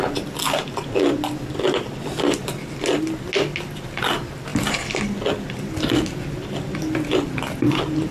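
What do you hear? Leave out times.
Close-miked chewing and biting of a fried-chicken tortilla wrap.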